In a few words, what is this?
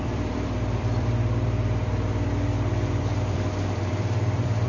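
machinery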